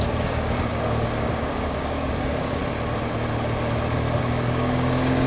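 BMW R1200GS motorcycle's flat-twin boxer engine running steadily while riding, with wind and road noise; its pitch rises a little near the end.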